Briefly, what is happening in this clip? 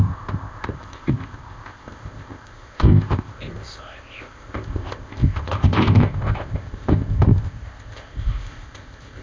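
Irregular knocks, clicks and rattles of plastic interior trim panels in a 2007 Volvo V70's load area being handled and pried loose.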